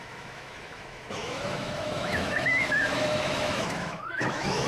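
Battery-powered Mickey Mouse ride-on toy car driving over paving stones: hard plastic wheels rattling over the pavers with the whine of its small electric drive motor. It starts up about a second in, cuts out briefly near the end, and starts again with a rising whine.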